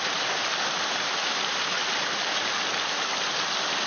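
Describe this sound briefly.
Small forest creek cascading over rocks and fallen logs.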